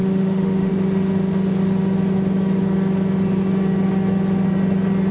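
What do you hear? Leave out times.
1974 Wayne wood chipper running steadily at working speed, with a constant engine-and-drum drone.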